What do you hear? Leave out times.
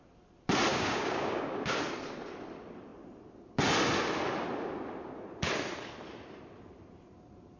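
Consumer 500-gram aerial repeater cake firing 2-inch chrysanthemum shells one after another.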